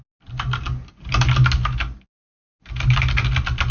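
Typing on a computer keyboard: runs of quick keystrokes broken by short pauses.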